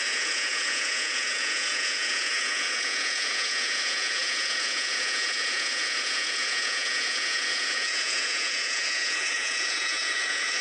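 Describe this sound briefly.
Electric burr coffee grinder grinding a hopper of whole coffee beans.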